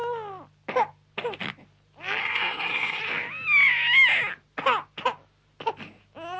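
Newborn babies crying in short, rising and falling wails with brief pauses between them. The longest and loudest cry comes about two and a half to four and a half seconds in.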